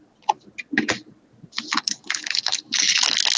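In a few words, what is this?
card pack wrapper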